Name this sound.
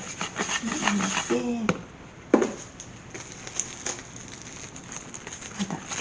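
voice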